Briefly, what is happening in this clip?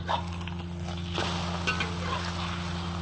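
Beaten egg mixture with chopped chili, shallot and tomato frying in hot oil in a wok: a steady sizzle.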